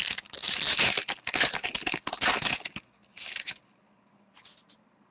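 SPx hockey card pack wrapper being torn open and crinkled by hand: a dense crackling rustle for about three and a half seconds, then a brief crinkle about three and a half seconds in and a fainter one near five.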